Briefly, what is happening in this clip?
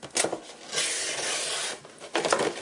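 Pocket knife slicing through a cardboard drink-can carton, with the cardboard tearing, creasing and crinkling as the box is broken down flat; a series of uneven rasping cuts and tears with scattered sharp clicks.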